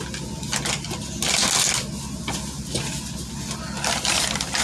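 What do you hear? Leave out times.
Rummaging among makeup brushes and containers.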